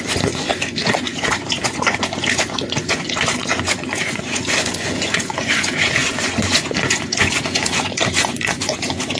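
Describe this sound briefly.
Dog eating a wet meal of chicken, rice and beans from a clear plastic tub: continuous wet smacking, licking and chewing, with many small irregular clicks.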